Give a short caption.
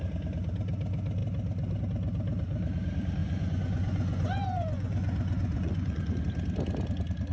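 Harley-Davidson V-twin motorcycle engine running at low speed as the bike rides off, a steady low rumble.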